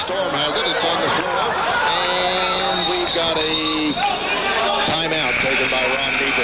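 Crowd noise and voices in a high school basketball gym. A steady pitched tone is held for about two seconds, starting a little over one and a half seconds in.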